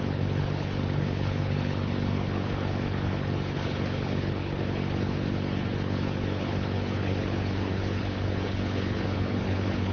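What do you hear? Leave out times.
A steady low drone of several held tones, slowly growing a little louder.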